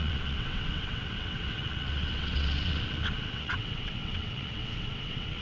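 Off-road vehicle engine running with a low, steady rumble that swells briefly about two and a half seconds in, under a steady high-pitched drone.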